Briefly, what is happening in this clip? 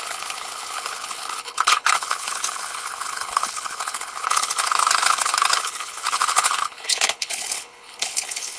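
Hand sanding the painted sheet-steel body of a tool box with 240-grit sandpaper: a steady hissy scratching of paper rubbing over paint and metal, stopping and starting abruptly several times.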